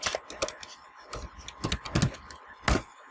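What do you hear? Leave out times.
Computer keyboard keystrokes in irregular clicks as an address is typed.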